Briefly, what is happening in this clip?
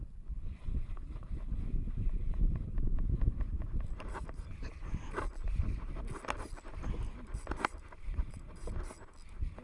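Wind buffeting the microphone in a small boat on open sea, a steady low rumble.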